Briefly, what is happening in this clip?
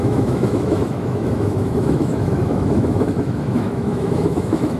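Double-stack intermodal well cars of a freight train rolling past, with a steady loud rumble and clatter of steel wheels on the rail joints.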